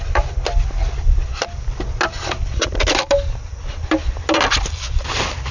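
A lightweight folding camp table being taken apart by hand: a string of sharp clicks and light knocks as its slotted plate legs and top panels are pulled apart and stacked, a quick cluster of clatters about three seconds in, and rustling as the parts are handled near the end.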